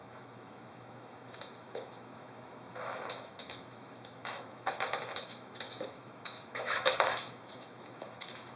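A dog's claws clicking and scrabbling on a hardwood floor in quick, irregular bursts as it darts and turns. The clicks start about one and a half seconds in and thin out near the end.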